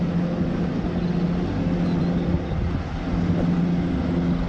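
Diesel engine of a wheel loader fitted with a V-shaped snowplow, running steadily with a constant drone as the machine pushes through snow.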